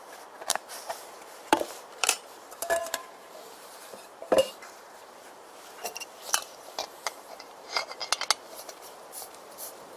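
Stainless steel camping pot and cook kit being handled: scattered metal clinks, knocks and rattles, the loudest knock about four and a half seconds in, with a quicker run of small clicks a little past halfway.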